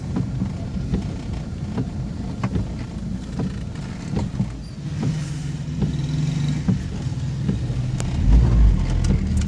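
Suzuki Ertiga driving on a wet road, heard from inside the cabin: a low engine and tyre rumble with scattered light ticks. The rumble grows louder and deeper about eight and a half seconds in.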